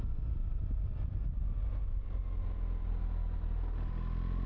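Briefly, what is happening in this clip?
BMW R1300GS boxer-twin engine running at road speed under heavy wind rush.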